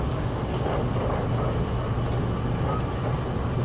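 Steady low vehicle rumble with faint, indistinct voices murmuring in the background.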